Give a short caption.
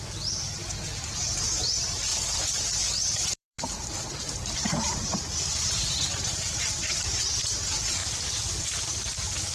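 Outdoor ambience in a tree canopy: a steady high hiss with scattered light ticks and a few faint short chirps.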